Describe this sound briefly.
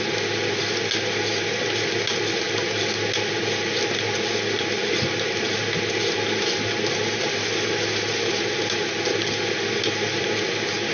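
Potatoes being peeled by hand with a peeler: scattered light scrapes and clicks.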